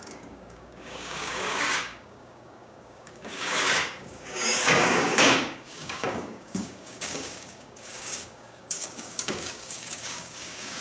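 A steel framing square and a pencil rubbing and scraping across a sheet of plywood as pattern lines are marked out: three long strokes in the first half, then shorter scrapes and light knocks.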